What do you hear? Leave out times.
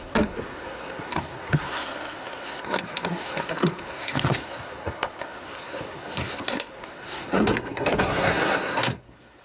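Gear being handled in the back of a pickup: a run of knocks, clunks and clicks, with sliding rushes as truck-bed storage drawers and a fridge slide are pushed in and out.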